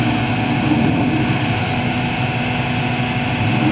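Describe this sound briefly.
A flatbed tow truck running with its hydraulics engaged while its winch draws a car up the tilted bed: a steady mechanical drone with a whine held at one pitch.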